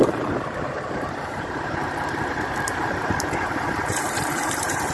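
Diesel engine of a Volvo truck idling steadily, with wind buffeting the microphone at the start. About four seconds in, a hiss joins as water from the truck's water tank runs out of a drain pipe and splashes onto the asphalt.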